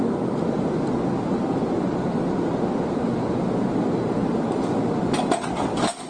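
Two coupled electric multiple-unit trains standing at a platform, their onboard equipment giving off a steady hum and whir. A few sharp clicks come about five and a half seconds in.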